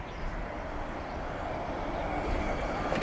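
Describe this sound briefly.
City street traffic going by.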